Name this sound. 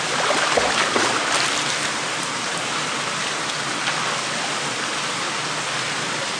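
pool water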